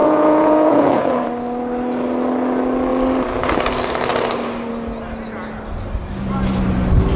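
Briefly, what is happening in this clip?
Turbocharged drag cars, an RB25DET-powered Nissan 200SX (S13) and a Subaru Impreza, accelerating flat out down the strip.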